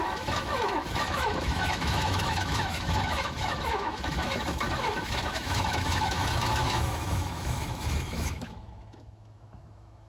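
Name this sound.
truck engine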